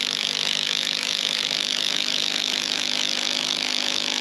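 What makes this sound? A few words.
impact driver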